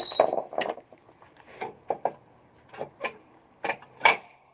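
Metal clanks and knocks as a steel wedge brake shoe and its hardware are worked into place on a military 5-ton truck's rear brake assembly. A quick clatter at the start, then single knocks about every half second, the loudest near the end.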